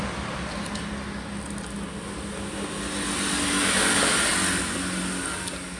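Background traffic: a passing vehicle's rush of noise swells to a peak about three and a half seconds in and fades again, over a steady low hum.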